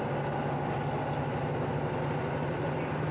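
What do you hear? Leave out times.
Cabin running sound of a JR Central KiHa 85-series diesel railcar at speed.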